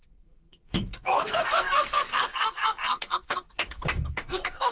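One smack of a large plastic toy hammer on a man's head about a second in, followed by loud laughter from several men and scattered hand claps.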